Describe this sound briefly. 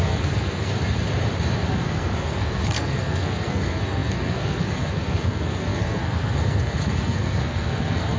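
Freight train of covered hopper wagons rolling slowly past: a steady, even rumble of wagon wheels on the rails.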